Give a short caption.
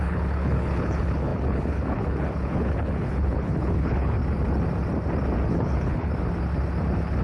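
Case 580 Super L backhoe loader's diesel engine idling steadily, a loud, even low hum.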